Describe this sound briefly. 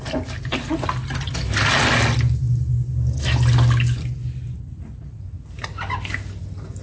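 Foam bath sponges soaked with Ajax cleaning paste, squeezed, wrung and dunked by hand in a sink of soapy water: wet squelching and splashing in irregular louder bursts.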